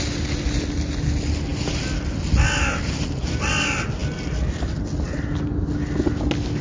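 A crow cawing twice, about a second apart, over a steady low hum.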